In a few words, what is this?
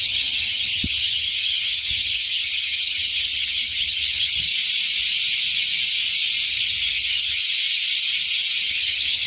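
cicadas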